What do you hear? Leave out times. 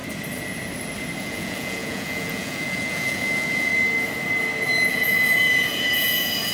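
CN freight train cars rolling past on a curve: a steady rumble of wheels on rail, with high-pitched wheel flange squeal that comes and goes.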